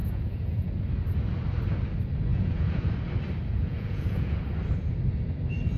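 CSX freight train rolling past, tank cars and covered hoppers giving a steady low rumble on the rails. A brief high squeal near the end.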